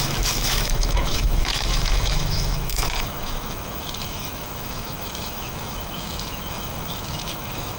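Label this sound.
leaf rustling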